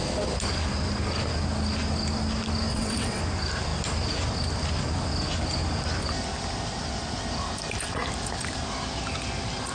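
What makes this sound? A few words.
insect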